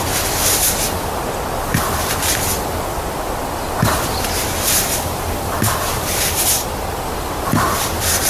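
Acupressure being pressed into the upper arm in a binaural ASMR massage: five soft presses about two seconds apart, each a short dull thud followed by a brief rustle.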